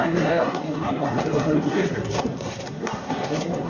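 Many voices talking and shouting over one another during a kabaddi raid, with a few sharp clicks about two to three seconds in.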